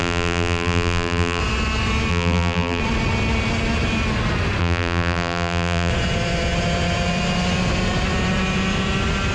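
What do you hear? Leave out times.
Racing kart engine heard from on board at full throttle, its pitch dipping as the kart lifts for corners and climbing again on the exits.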